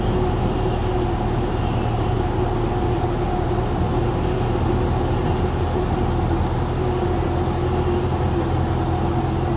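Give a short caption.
Cockpit noise of a 1948 Cessna 170's six-cylinder Continental engine and propeller in cruise on approach, a steady drone heard inside the cabin.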